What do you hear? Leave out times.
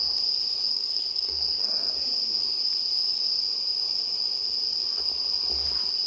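Night insects chirring in a steady, high-pitched chorus that never breaks.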